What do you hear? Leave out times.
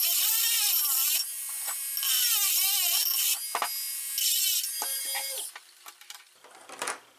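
Small cordless rotary tool grinding through a ceramic candlestick to widen a hole. Its whine rises and falls as the bit bites.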